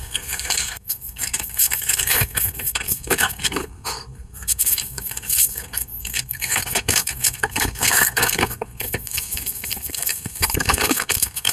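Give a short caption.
Metal clinking, scraping and knocking as a car's rear suspension parts and tools are handled: a trailing arm on a floor jack and a brake rotor and hub being fitted.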